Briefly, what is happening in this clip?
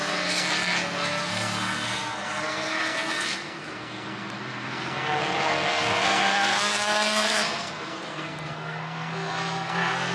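GT racing cars passing one after another at speed, their engines rising and falling in pitch through gear changes.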